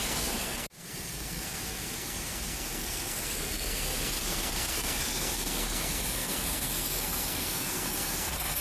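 Steady roadside traffic noise: an even hiss with a low rumble, with no single engine standing out. It cuts out sharply for a moment about half a second in.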